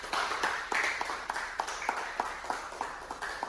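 Small group of a few people applauding: a quick, uneven run of individual hand claps that thins out near the end.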